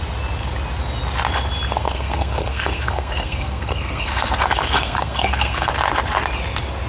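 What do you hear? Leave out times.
A raccoon eating from a plastic tub.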